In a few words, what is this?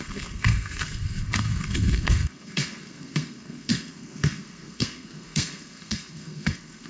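chopping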